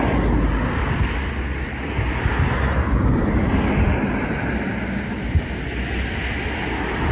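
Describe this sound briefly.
A steady distant engine drone under wind buffeting the microphone.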